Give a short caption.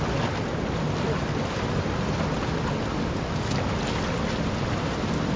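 Fast, turbulent river water rushing steadily.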